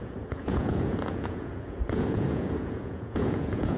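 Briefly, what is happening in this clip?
Fireworks display.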